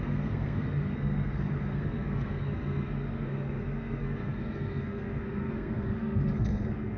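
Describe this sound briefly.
A car's engine and tyre and road noise, heard from inside the cabin while driving.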